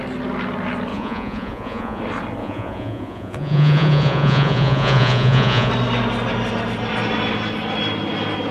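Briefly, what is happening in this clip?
Supermarine Spitfire LF Mk.Vb's Rolls-Royce Merlin V12 engine and propeller flying past in a display, the engine note falling in pitch as the aircraft passes.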